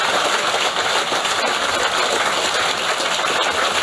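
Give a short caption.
Large audience applauding steadily: a dense, even clatter of many hands clapping.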